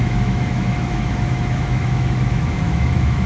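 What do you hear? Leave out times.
Cabin noise inside a Boeing 777-300ER as it taxis.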